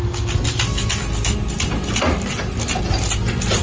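Small loose objects rattling and clicking inside a small jar with a green lid as it is shaken by hand, in quick irregular clicks, with a brief falling squeak about halfway through.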